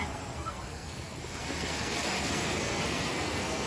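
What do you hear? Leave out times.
Small surf breaking and washing up a sand beach, with wind buffeting the microphone.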